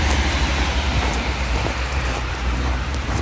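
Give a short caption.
Outdoor ambience: a steady low rumble of road traffic, with a few faint ticks.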